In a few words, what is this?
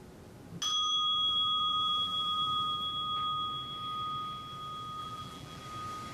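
bell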